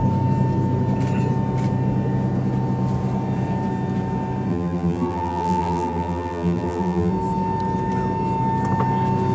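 Steady machinery hum with a constant high whine inside the cabin of a Boeing E-3 Sentry AWACS parked on the ground, with a few faint clicks.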